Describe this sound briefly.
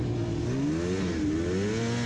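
Old Arctic Cat Phazer snowmobile's two-stroke engine revving up and down over and over as the throttle is worked.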